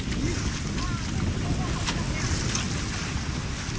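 Wind buffeting the microphone over choppy lake water, with small waves washing against shoreline rocks.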